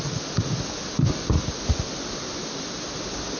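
Irregular, muffled low thumps from hands working a laptop keyboard, picked up through the surface by a handheld microphone that has been set down, over a faint hum. About six knocks come in the first half, then it goes quiet.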